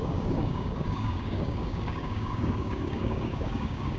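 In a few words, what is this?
motorcycle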